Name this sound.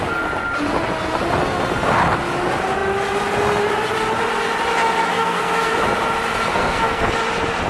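wheel loader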